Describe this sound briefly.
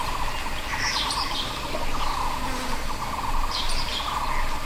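Birds chirping and calling over a steady trill.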